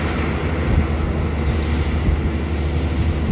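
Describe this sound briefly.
Diesel engine of a truck-and-dog tipper running steadily while it drives the hydraulic hoist raising the tipper body, with a few light knocks.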